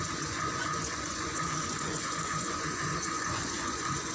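Spiced onion-tomato masala frying in oil in a pan, a steady sizzle, with a single sharp click near the end.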